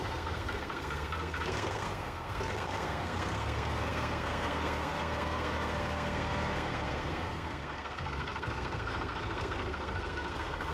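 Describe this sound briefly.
1982 Fiat 440 tractor's diesel engine running just after starting, now that the fuel filter has been changed and air bled from the fuel system.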